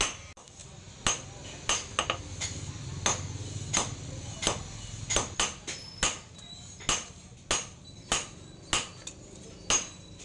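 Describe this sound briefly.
Hand hammer blows on a red-hot steel file lying on a steel post anvil, forging it into a blade, each blow with a high metallic ring.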